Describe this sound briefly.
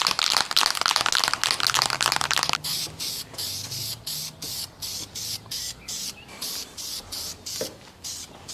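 Hand-polishing a stainless steel exhaust muffler.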